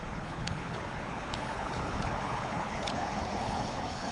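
Road traffic on a multi-lane city street: a steady noise of tyres and engines that swells as vehicles pass through the middle and eases near the end, with a few sharp clicks over it.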